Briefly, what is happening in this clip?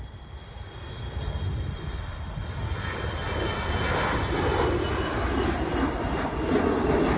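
Airbus A321-211 airliner's twin CFM56 jet engines at takeoff thrust as it lifts off and climbs out.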